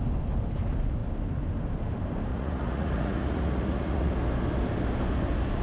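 Steady road and wind noise of a moving car: tyre rumble with a windy hiss that grows a little stronger about halfway through.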